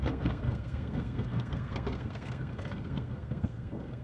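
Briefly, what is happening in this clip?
Roller coaster train rattling along its steel track, heard from on board: a steady low rumble with scattered clacks.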